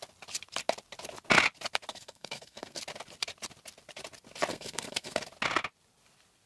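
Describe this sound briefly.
A hand utensil scraping and clicking against a glass mixing bowl while whipped egg whites are folded into a thick mascarpone and egg-yolk cream, in quick irregular strokes.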